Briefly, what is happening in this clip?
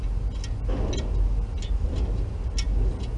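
Scattered light metallic clicks and taps from hands fitting the fan and its bolts behind the radiator shroud of an engine bay, over a steady low rumble.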